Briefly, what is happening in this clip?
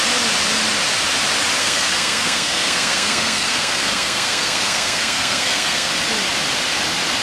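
Steady rushing and splashing of a tall, narrow mountain waterfall.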